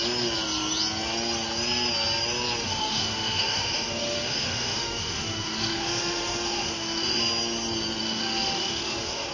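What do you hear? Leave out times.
Small radio-controlled 3D aerobatic airplane's motor and propeller whirring as the plane hovers nose-up. The pitch rises and falls with throttle corrections, over a steady high whine.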